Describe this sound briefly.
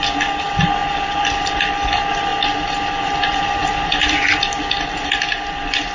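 Underwater ambience: a dense, irregular crackle of small clicks over a steady hum.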